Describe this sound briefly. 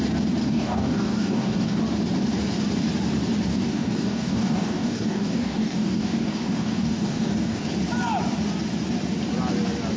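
A steady, unbroken drum roll from parade drums accompanying a flag-throwing routine.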